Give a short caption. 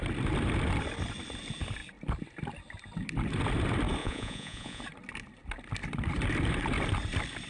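Scuba diver breathing through a regulator underwater.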